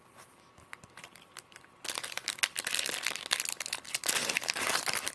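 Foil wrapper of a Pokémon booster pack crinkling as fingers tear it open. It starts about one and a half seconds in, after a quiet stretch with a few faint clicks.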